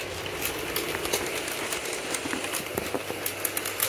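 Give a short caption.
HO scale model train cars rolling past on the track, a steady rolling rattle with many small clicks.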